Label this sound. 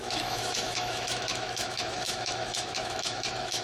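lathe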